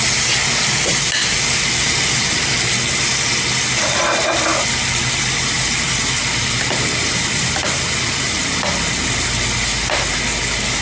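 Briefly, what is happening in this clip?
Chopped onion, garlic and curry leaves sizzling in hot olive oil in a stainless steel saucepan, with sharp clinks of a metal spoon against the pan as they are stirred now and then.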